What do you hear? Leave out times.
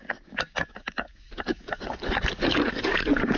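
Water sloshing and splashing around a camera at the surface as a snorkelling diver moves in the water, heard as a dense run of irregular crackles and knocks.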